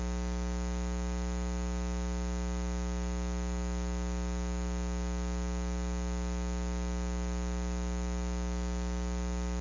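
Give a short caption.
Steady electrical mains hum: a low, unchanging drone with a ladder of evenly spaced overtones, over a faint hiss.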